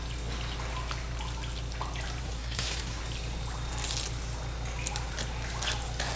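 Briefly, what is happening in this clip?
Faucet water trickling steadily onto an eel on a wet cutting board, with scattered short clicks and scrapes of the knife as the eel is filleted. A steady low hum runs underneath.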